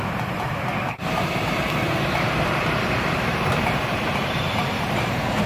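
Excavator's diesel engine running with a steady rumble, briefly cut off about a second in.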